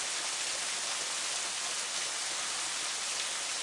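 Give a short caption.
Water from a small waterfall falling and splashing as a steady, even hiss.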